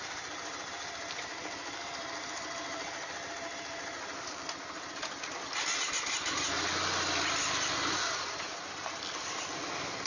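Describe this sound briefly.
Kawasaki W650's air-cooled parallel-twin engine running under way, its pitch rising and falling as it revs through the gears, over a steady hiss.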